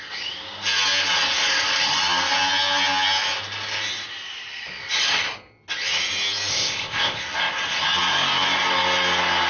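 Cordless angle grinder cutting into a seized chassis bolt whose captive nut spins freely because its weld has broken. The grinder runs in two long cuts with a short stop about five and a half seconds in, its motor pitch sagging under load.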